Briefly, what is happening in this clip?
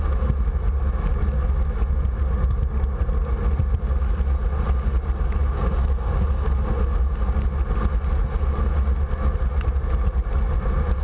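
Steady wind rumble on the camera's microphone, with road noise from bicycle tyres rolling over wet pavement while riding.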